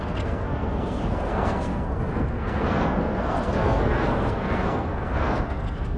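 Skateboard wheels rolling over asphalt, a continuous rumbling noise that swells and fades unevenly.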